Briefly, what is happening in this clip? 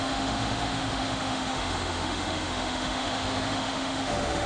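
Tractor-driven wheat thresher running under load as wheat is fed in: the tractor engine and the belt-driven threshing drum make a continuous mechanical drone.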